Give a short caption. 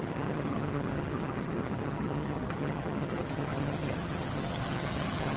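Waterfall rushing steadily: a constant even wash of falling water.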